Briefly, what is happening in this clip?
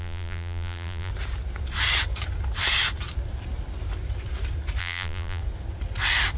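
Daia hand sprayer giving short hissing puffs of streptomycin solution onto Shine Muscat grape flower clusters for seedless treatment. There are eight puffs in four pairs, one from each side of a cluster.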